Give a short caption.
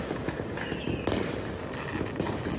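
Consumer fireworks going off continuously: rapid crackling and repeated sharp bangs, with a few short whistles.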